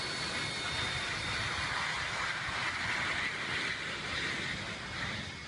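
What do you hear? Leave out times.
Jet airliner engines running at high power: a steady jet roar with high whining tones.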